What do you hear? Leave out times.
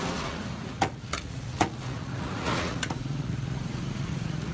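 Metal knife and spatula clicking and scraping against a plate and a steel serving tray as rice and beef are dished out.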